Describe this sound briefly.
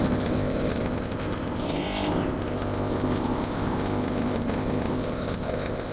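Walk-behind wing mower's small engine running under load while mowing grass, its note sagging and recovering several times.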